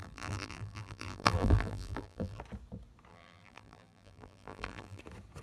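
A hex key and square metal nut clicking and scraping against the plastic rear deck panel as the old nut is pushed out of its holder. A louder knock comes about one and a half seconds in, then lighter scattered ticks.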